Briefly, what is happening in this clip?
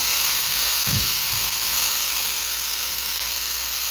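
Sliced mushrooms, bell peppers and red onion sizzling in a hot frying pan as they are stirred with a silicone spatula, the liquid cooking off.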